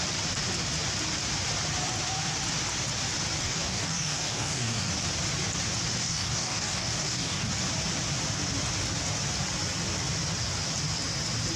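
Steady outdoor ambience: an even, high-pitched hiss that holds constant, over a low rumble, with no distinct events.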